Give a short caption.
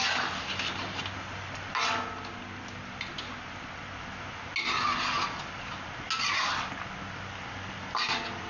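Metal spatula knocking and scraping against a stainless steel wok while stirring chicken in thick gravy: about ten sharp, ringing clanks at irregular intervals, over a steady low hum.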